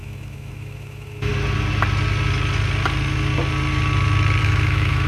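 Steady low mechanical hum with hiss, like a motor running, that steps up sharply in level about one and a half seconds in, with a few faint ticks.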